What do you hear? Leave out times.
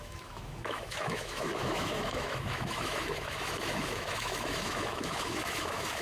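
Water splashing and trickling in an irregular run.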